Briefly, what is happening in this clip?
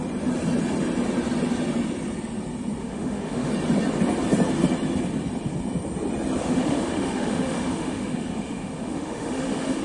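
Passenger train pulling out behind a Siemens electric locomotive.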